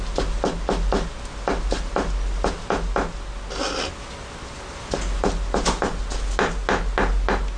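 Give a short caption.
Kitchen knife slicing a rolled thin egg crepe into fine strips on a plastic cutting board.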